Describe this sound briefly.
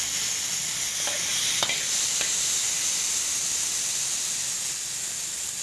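Food sizzling in a wok with a steady hiss.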